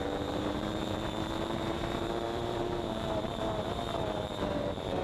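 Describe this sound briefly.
Racing motorcycle engine at race pace, its pitch rising hard through the gears and dropping back under braking and downshifts.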